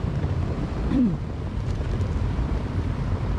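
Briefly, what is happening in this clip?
Steady wind noise on the microphone outdoors.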